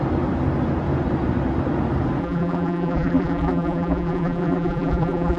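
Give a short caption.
Steady noise of a Boeing 737-800's CFM56-7B engines and rushing air, heard inside the passenger cabin. It is a constant low drone and hiss, without change.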